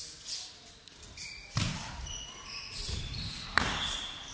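Two sharp slaps with a low thud, about two seconds apart, as a thrown aikido partner lands in breakfalls on a padded mat.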